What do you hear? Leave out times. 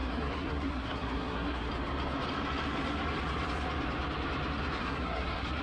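Steady throb of an EMD GP38-2 diesel switcher locomotive's engine running.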